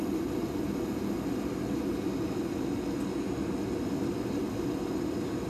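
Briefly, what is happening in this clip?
Steady cabin hum inside an Airbus A220-300 taxiing after landing, from its Pratt & Whitney PW1500G geared turbofans at taxi power and the cabin air system.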